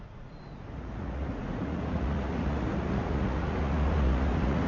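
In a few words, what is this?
road traffic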